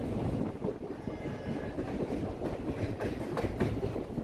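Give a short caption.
Express train running at speed, heard from aboard a coach: steady rumble of wheels on rail, with rattling clickety-clack as the wheels cross rail joints and points.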